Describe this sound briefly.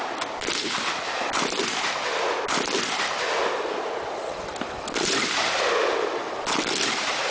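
Rifle fire.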